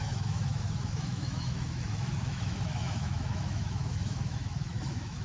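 A steady low rumble with a faint hiss over it, unchanging throughout.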